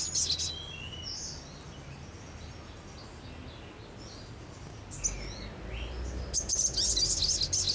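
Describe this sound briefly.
Male olive-backed sunbird (sogon) singing.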